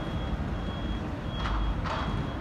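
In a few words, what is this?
reversing alarm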